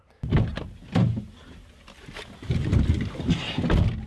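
Clicks and thumps of a car's door and controls being handled from inside the cabin. There is a loud click about a second in, a low rumble in the middle, and another sharp click near the end.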